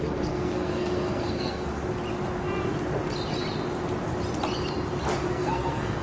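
Outdoor background noise: a steady low hum with a few faint, brief high chirps scattered through it.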